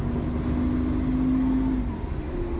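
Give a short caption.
JR Kyushu diesel railcar engine idling with a steady low hum, heard from inside the carriage, with scattered light clicks.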